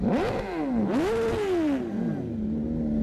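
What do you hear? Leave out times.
Inline-four superbike engine being revved in the stand.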